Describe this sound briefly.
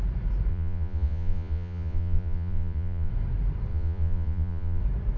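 Car driving along, heard from inside the cabin: a steady low rumble of engine and tyre noise on the road.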